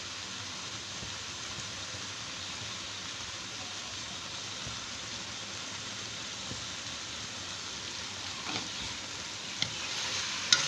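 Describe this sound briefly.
Egg, onion and green pepper mixture sizzling steadily in a metal karahi.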